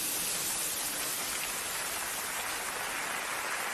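Steady hiss of falling water pouring down onto surfaces, even and unbroken.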